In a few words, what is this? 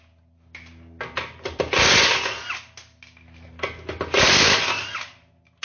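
impact wrench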